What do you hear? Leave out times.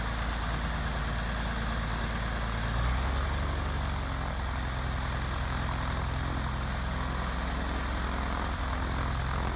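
Fokker D.VII's aero engine catching in its cold start and settling into steady running, turning its wooden two-blade propeller.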